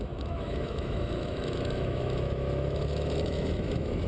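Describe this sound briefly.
Motorcycle riding at road speed: a steady rush of engine and wind noise.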